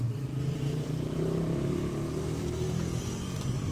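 Engine of a motor vehicle running steadily, briefly rising and falling in pitch near the middle.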